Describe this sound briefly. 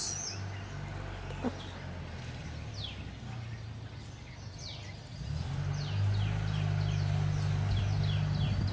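Small birds chirping.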